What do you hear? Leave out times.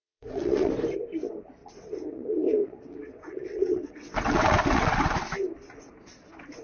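Mookee pigeons cooing in a cage, several birds overlapping in repeated low, warbling coos.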